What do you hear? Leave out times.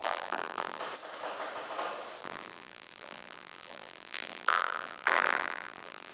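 Celluloid table tennis ball bouncing and being struck by bats on the table, sharp separate clicks that echo in the hall. A few scattered clicks come early, one with a short high ring.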